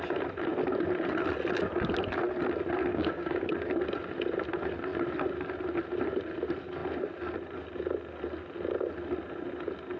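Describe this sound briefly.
Mountain bike climbing slowly on a snowy trail: steady tyre noise on snow, with frequent small clicks and rattles from the bike.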